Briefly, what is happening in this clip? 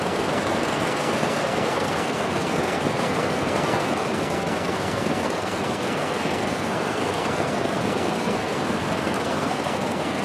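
The twin liquid-cooled Allison V-1710 V-12 engines of a Lockheed P-38F Lightning running steadily on the ground, both propellers turning.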